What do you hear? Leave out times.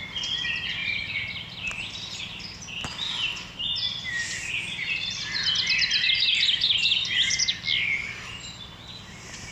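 Woodland birdsong, several songbirds singing at once.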